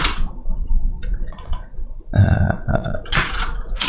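Typing on a computer keyboard with mouse clicks, in short runs at the start and again near the end. About two and a half seconds in there is a brief low vocal sound from the typist, not a word.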